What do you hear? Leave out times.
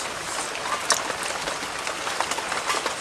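Cooked snails being eaten by hand: scattered short clicks of shells and a stick, with chewing, over a steady background hiss.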